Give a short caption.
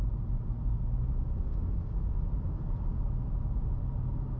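Driving noise from a 2021 Toyota Fortuner's 2.7-litre naturally aspirated four-cylinder petrol engine and its tyres on the road: a steady low rumble.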